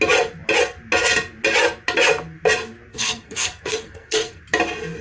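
A spoon scraping the pot of cooked no-bake cookie mixture in about a dozen quick strokes, two to three a second, as the last of the chocolate-oat mixture is dipped out.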